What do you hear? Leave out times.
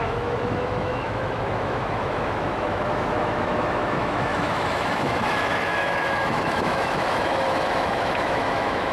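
Steady background of road vehicles running, with a low hum, a few sharp clicks and a faint gliding tone.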